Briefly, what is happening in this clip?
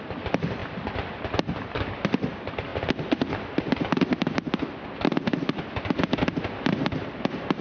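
Fireworks grand finale.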